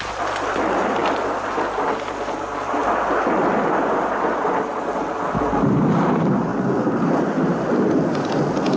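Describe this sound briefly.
Thunderstorm: heavy rain falling, with thunder rolling and swelling several times.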